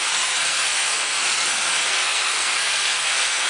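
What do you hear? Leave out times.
Friction stir welding machine running its rotating tool through aluminium: a steady, loud hiss without breaks.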